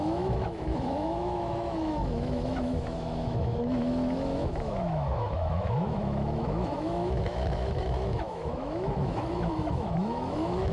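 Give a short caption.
Drift car engines revving hard, the pitch climbing and dropping again and again as the driver works the throttle, with tyre squeal.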